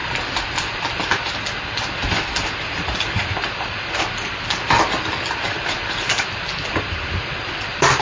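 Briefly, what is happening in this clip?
A trading-card box and pack being handled.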